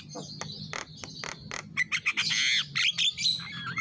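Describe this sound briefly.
Javan myna singing: long runs of rapid clicking chatter, harsh squawks and curving whistled notes, broken by short pauses.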